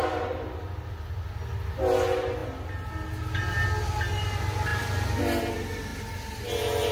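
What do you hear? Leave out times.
Air horn of a Canadian National ET44AC freight locomotive sounding in several blasts as the train approaches and passes.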